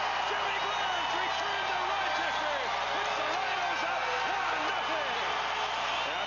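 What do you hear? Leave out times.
Stadium crowd cheering a home goal: many voices shouting at once in a dense, steady din.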